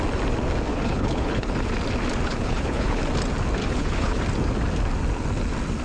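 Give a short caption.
Mountain bike descending a dirt trail at speed: wind rushing over the camera microphone, with the tyres rolling over dirt and roots and the bike rattling over bumps.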